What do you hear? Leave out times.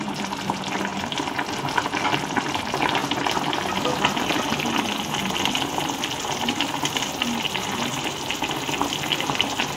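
Chicken and vegetable soup coming to the boil in a pan: a faint, steady crackle and popping of small bubbles in the broth.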